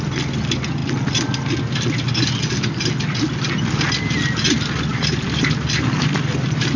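A pair of ponies trotting on grass, pulling a four-wheeled carriage: hoofbeats with a continual rattling and clinking of the carriage and harness.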